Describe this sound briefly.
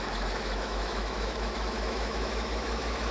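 Heavy turbocharged diesel engine on earthmoving equipment, pulled from idle to full load against the applied retarder.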